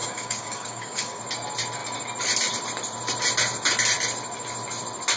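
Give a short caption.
Scattered light metal clicks and ticks, irregular and faint, from the lowrider bicycle's wheel and parts being handled during a teardown.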